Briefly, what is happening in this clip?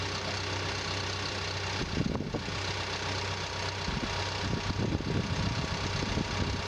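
Caterpillar D5K2 crawler dozer's diesel engine running steadily while the blade is worked on the hydraulics.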